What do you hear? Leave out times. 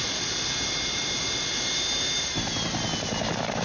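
Aircraft engines at an airport: a steady high whine over engine noise.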